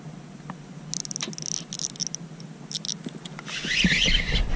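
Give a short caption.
Short high-pitched buzzing runs and clicks of a spinning reel while a hooked fish pulls against the bent rod.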